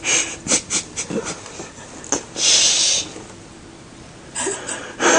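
Soft breathing: a few short breaths early on, one longer hissing breath a little under three seconds in and another near the end.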